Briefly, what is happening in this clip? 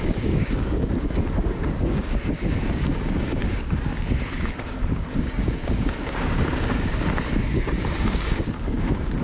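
Wind buffeting an action-camera microphone and mountain-bike tyres rumbling over dry, loose dirt on a trail descent, with frequent small knocks and rattles from the bike.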